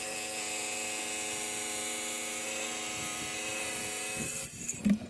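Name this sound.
tile saw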